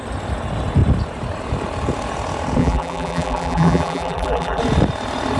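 Wind buffeting the microphone of a camera carried on a moving bicycle: a steady rushing noise with irregular low thumps.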